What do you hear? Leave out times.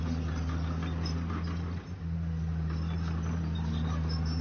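Bulldozer's diesel engine running under load, its pitch dipping and recovering as the load changes.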